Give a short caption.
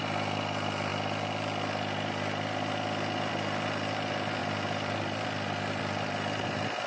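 Diesel engine of a blue New Holland tractor running steadily as it drives along a field track, heard from the driver's seat.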